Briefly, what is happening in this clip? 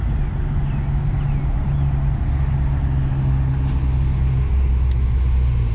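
Road traffic.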